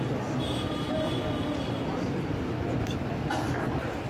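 Steady low rumble of room noise in a crowded hall, with indistinct voices and a sharp knock about three and a half seconds in.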